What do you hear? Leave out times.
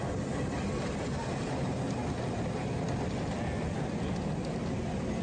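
Vintage Porto electric tram, running on its largely original trucks and electrical equipment, heard from inside the car: a steady rumble of wheels on rail and motors.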